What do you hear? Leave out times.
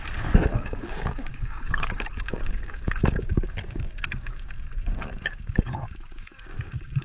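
Underwater sound picked up by a diver's camera: muffled sloshing and gurgling water with many scattered sharp clicks and knocks, and a faint steady high hum.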